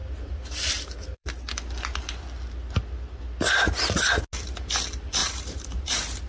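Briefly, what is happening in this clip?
Clear plastic tape crinkling and crackling as it is handled.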